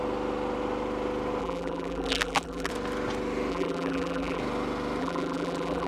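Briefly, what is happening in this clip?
Engine-driven hydraulic log splitter running steadily, its engine note dipping briefly several times as the ram pushes rounds through the wedge.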